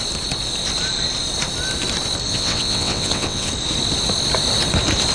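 Night insect chorus: a steady, high-pitched trilling drone made of several layered tones. A few faint clicks or rustles come in its second half.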